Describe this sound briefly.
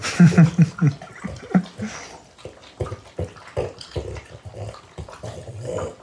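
French bulldogs chewing and crunching hand-fed pieces of cucumber with peanut butter, with many small wet mouth clicks and smacks.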